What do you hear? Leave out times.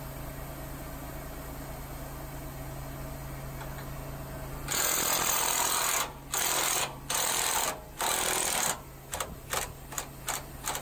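Cordless impact wrench hammering loose the U-bolt nuts on a semi truck's piggyback saddle mount.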